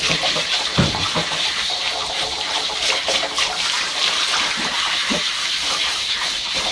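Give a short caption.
Water from a hand-held shower head running steadily onto a wet Yorkshire terrier puppy and splashing into a bathtub.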